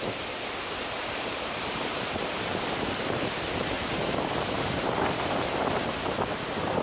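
Steady rushing of wind over the microphone on a moving ship's open deck, mixed with the wash of the sea, swelling louder about halfway through.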